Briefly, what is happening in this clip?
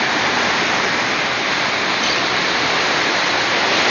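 Wind buffeting the camcorder microphone over the wash of waves and surf on open water.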